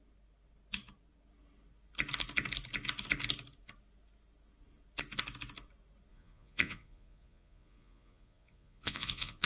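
Typing on a computer keyboard: several bursts of rapid keystrokes separated by pauses of a second or two, the longest burst lasting about a second and a half.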